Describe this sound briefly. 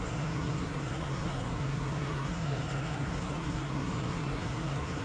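Helicopter running, a steady drone of rotor and engine: one strong low hum over an even rumble, unchanging throughout.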